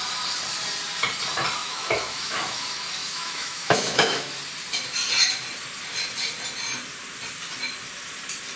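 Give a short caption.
Ceramic plates and bowls clinking and clattering as they are stacked and moved on a kitchen counter.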